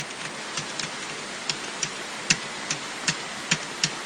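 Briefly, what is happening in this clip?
Typing on a computer keyboard.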